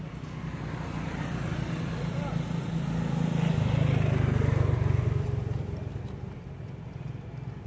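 A motor vehicle passing by: its engine grows louder to a peak about three and a half to four and a half seconds in, then fades away.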